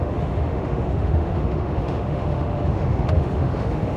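Steady low road and engine rumble heard inside the cab of a Class C motorhome cruising at highway speed.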